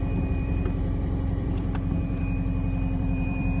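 Diesel engine of a Caterpillar 259D compact track loader running steadily, heard from inside the cab, with a couple of faint clicks about two seconds in.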